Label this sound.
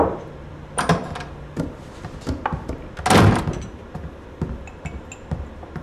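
footsteps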